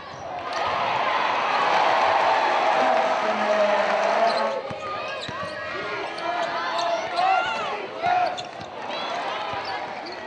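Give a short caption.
Live basketball court sound: a ball bouncing on the hardwood, many short squeaks of sneakers, and voices of players and crowd in the arena.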